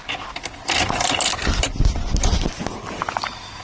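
Bunch of car keys jangling and clicking in irregular bursts as the ignition key is put in and turned, switching on the dashboard.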